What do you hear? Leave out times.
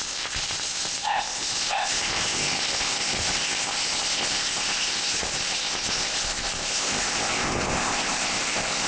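Maize kernels sizzling steadily in hot oil as they are stir-fried in a wok.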